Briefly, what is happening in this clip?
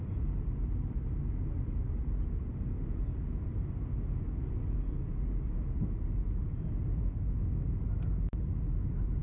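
Steady, deep cabin noise of an Airbus A321-200 in flight: airflow and engines.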